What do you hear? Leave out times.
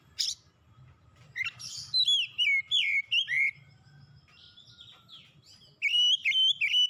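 Oriental magpie-robin (kacer) singing.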